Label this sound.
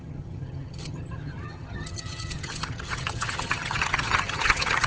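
crowd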